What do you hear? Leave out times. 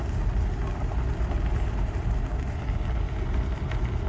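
Car driving slowly on a gravel road, heard from inside the cabin.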